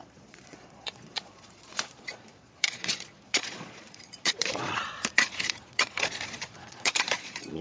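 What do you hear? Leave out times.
Small hand digging tool scraping and striking dry, stony soil: irregular scrapes, clinks of metal on rock and the crunch of loose gravel and dirt being pulled away.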